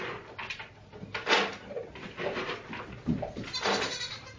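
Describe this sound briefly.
Goats bleating.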